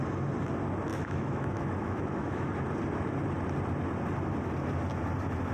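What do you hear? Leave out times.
Plastic film washing line running: a steady machinery drone with a low motor hum.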